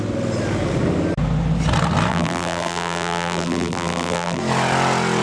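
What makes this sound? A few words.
engine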